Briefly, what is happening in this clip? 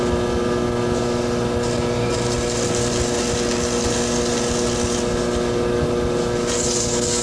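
Electric potter's wheel running with a steady hum, while wet clay is thrown on it.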